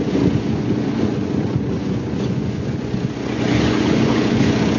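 Snowmobile engine running at a steady speed while towing a passenger sled over snow, a steady drone that gets somewhat louder about two-thirds of the way through.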